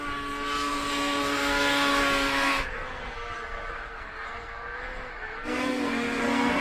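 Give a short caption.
Racing snowmobile engines whining at high speed as the machines pass one after another, the pitch drifting a little with each pass. The sound changes abruptly a few times, from one passing machine to the next.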